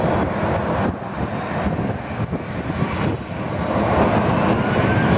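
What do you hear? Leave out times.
Jet engine noise from a Boeing 737-800's CFM56-7B turbofans running up to takeoff thrust.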